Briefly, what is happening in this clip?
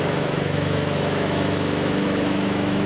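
Brill Hattrick rotary lawn mower's Briggs & Stratton Quantum single-cylinder four-stroke petrol engine running steadily under load while mowing grass.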